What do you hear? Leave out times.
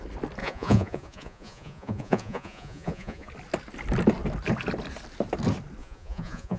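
Small, irregular splashes of lake water lapping and slapping against the side of a boat, with wind rumbling low on the microphone at times.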